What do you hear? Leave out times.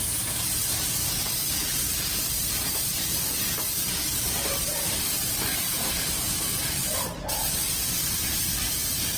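Gravity-feed paint spray gun hissing as it sprays paint.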